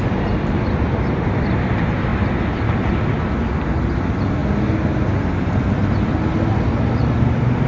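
Steady outdoor street noise: a low rumble of traffic, with a faint engine hum rising and fading in the middle.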